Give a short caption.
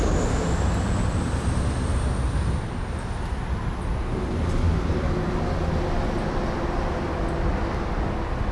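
Steady roar of interstate highway traffic.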